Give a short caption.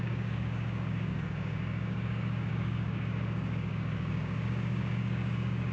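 Pickup truck engine running steadily at road speed, heard from inside the cab, with a steady hum of tyre and road noise.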